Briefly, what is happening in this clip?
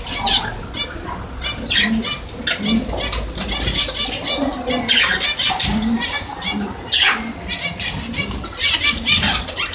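A flock of zebra finches calling.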